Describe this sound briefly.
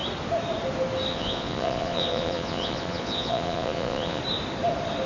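Birds singing in a forest.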